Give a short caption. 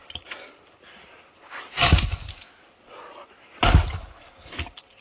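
Tuatahi work axe chopping into a 14-inch sugar maple log that is old, semi-dry and partly frozen.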